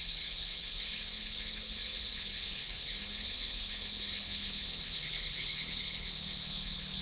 Gōngyuán Road, Jinshan District, New Taipei City - Cicadas
Jinshan District, New Taipei City, Taiwan